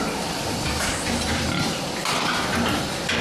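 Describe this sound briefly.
A group of fattening pigs calling and shuffling in a crowded pen, with several sharper, louder cries.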